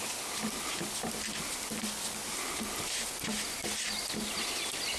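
Hands mixing and pressing flour dough in a carved wooden bowl: faint, irregular soft taps and clicks as the fingers work the dough against the bowl.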